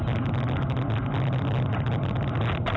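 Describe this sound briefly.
Loud, steady rumble picked up by a handlebar-mounted action camera in its waterproof housing as a mountain bike rolls over a dirt trail: tyre and trail vibration through the bars, with wind on the microphone.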